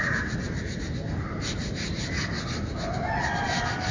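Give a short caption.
Crayon rubbing on drawing paper in short back-and-forth colouring strokes.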